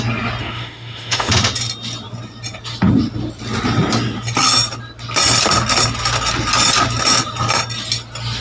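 A stack of gold bangles clinking and jingling against one another as they are handled: scattered light clinks at first, then a busier run of louder clinks from about the middle to near the end.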